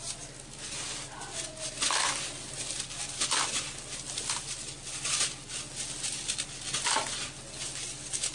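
A sand-cement block crunching and crumbling as it is squeezed and broken by hand over dry sand-cement powder: a handful of short, gritty crunches a second or two apart, three of them louder, over a faint steady hum.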